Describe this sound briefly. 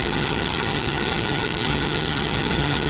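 Open-air waterhole ambience: a steady low rumble with faint scattered bird chirps.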